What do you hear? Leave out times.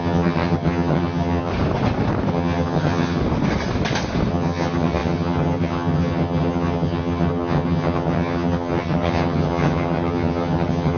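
Passenger train coaches running along the track, heard from on board: a steady loud rush of wheels and rails with clickety-clack over the rail joints.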